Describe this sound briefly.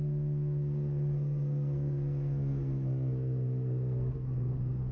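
2006 Honda Civic Si's 2.0-litre four-cylinder engine, fitted with a Skunk2 header, Megapower RR exhaust and cold air intake, pulling hard from inside the cabin. The revs climb steadily and fall back several times as the car works through bends.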